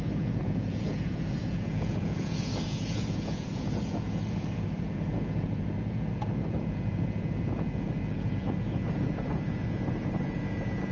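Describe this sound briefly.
Steady drone of a vehicle's engine and tyres at road speed, heard from the moving vehicle itself.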